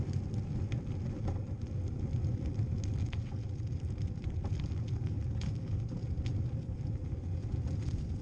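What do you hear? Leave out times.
Steady low rumble of wind buffeting a bike-mounted action camera's microphone, mixed with bicycle tyres rolling over paving stones, with scattered small clicks and rattles throughout.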